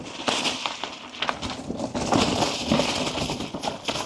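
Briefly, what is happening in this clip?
Mountain bike riding a dirt trail through corners: tyres rolling over loose dirt and rocks, with many small clicks and rattles.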